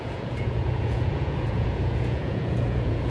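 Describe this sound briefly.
Steady low mechanical rumble of an oil drilling rig's machinery, running without a break.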